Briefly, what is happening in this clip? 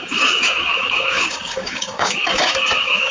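Fingers scraping and mixing food on a ceramic plate.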